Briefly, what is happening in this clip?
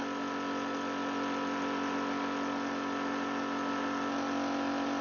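Water-cooled New Warrior high-pressure air compressor running steadily under load, filling an air tank toward 285 bar.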